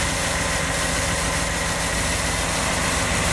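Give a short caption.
1958 Ford Fairlane Skyliner engine running at a steady idle, heard from the open engine bay.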